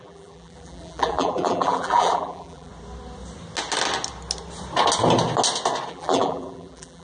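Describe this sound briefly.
Metal parts clinking and rattling in irregular bursts as they are handled inside a Whirlpool gas dryer's burner compartment.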